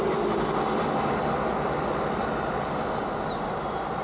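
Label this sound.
diesel railcar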